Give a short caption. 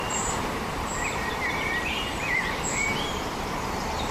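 Several songbirds singing and calling over a steady background hiss, with rapid trills and buzzy phrases recurring throughout.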